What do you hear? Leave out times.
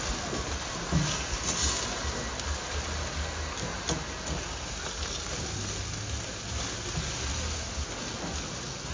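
Jerk chicken sizzling on the grate of an oil-drum grill over a wood and charcoal fire, with a few brief clicks.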